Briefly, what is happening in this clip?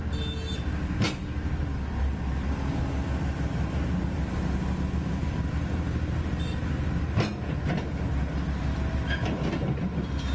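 Komatsu PC130F crawler excavator's diesel engine running under load while its steel track chains clatter and clank over the trailer deck and ramps.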